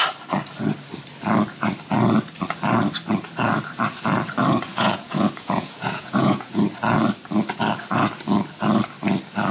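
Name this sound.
dog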